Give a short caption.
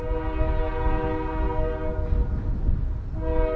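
Diesel locomotive horn sounding two long blasts.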